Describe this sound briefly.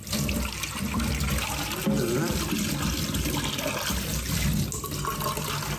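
Kitchen tap running into a small stainless-steel pot held in a stainless-steel sink, water splashing as the pot fills.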